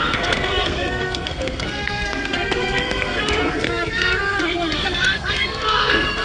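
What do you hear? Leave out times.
Many voices overlapping and calling out at once, with no single clear speaker, and scattered short clicks.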